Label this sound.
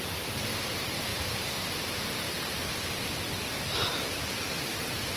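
waterfall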